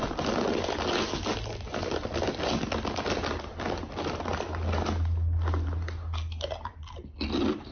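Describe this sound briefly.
Close-up crunching and chewing of salt and vinegar potato chips.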